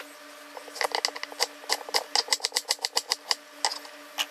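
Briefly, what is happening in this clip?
Kitchen knife chopping rapidly on a cutting board in two bouts of quick knocks, with a quieter pause between, over a steady hum.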